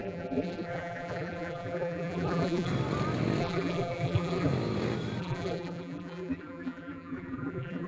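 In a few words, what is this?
motorcycle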